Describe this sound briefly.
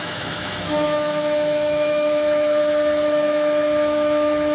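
Four-spindle wood CNC router (Sail SA-1325W) cutting into a wooden board: steady spindle whine over the noise of the bits in the wood.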